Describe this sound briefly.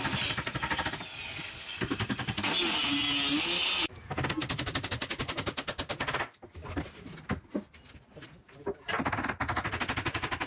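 Power tools working plywood.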